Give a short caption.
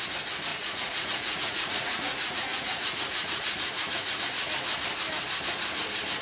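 Horizontal log sawmill's saw cutting lengthwise through a large tree trunk: a loud, steady sawing noise of the blade running through the wood.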